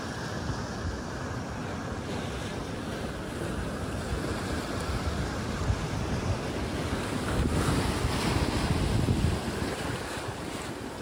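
Sea surf washing in over rocks along the shore, with wind buffeting the microphone; the surge swells louder about seven and a half seconds in.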